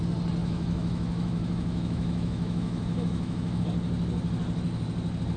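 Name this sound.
train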